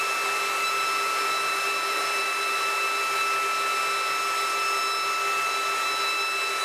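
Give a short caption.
SCM planer-thicknesser running with its dust extractor, planing a board as it feeds through: a steady machine whine.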